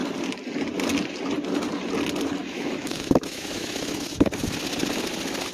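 A rusty steel fuel tank being shaken by hand with a box of self-tapping screws, corrosive toilet cleaner and water inside: the screws rattle and the liquid sloshes, scouring rust and varnish off the tank's inside walls. The rattling runs without a break, with two sharp knocks about three and four seconds in and a short pause near the end.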